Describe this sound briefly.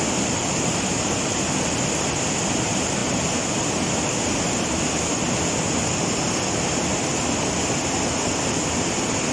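Screw-making machinery running: a vibratory bowl feeder full of steel screw blanks rattling in a steady, dense, hiss-like din, with no separate strokes standing out.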